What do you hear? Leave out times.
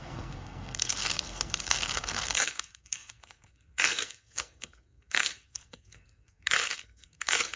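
Crunchy slime being cut and worked by hand over several short clips. It starts as steady crunching while scissors cut a stiff, sponge-textured slime.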